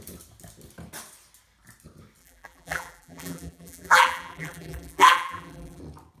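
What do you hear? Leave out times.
Dogs barking and growling at a broom being pushed over a tiled floor.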